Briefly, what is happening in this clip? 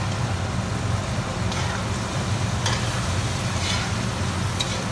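Chopped vegetables stirred in a metal pan with a metal spatula.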